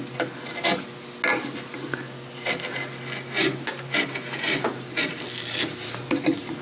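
A No. 11 U-shaped hand gouge cutting into wood: about a dozen short, quiet scraping cuts, irregularly spaced. The cuts go back over a carved circle's outline to deepen it.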